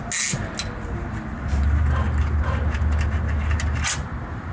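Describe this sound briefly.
Hand ratchet clicking in several short bursts as a socket backs bolts out of a TH400 automatic transmission's valve body, with scattered light metal clicks.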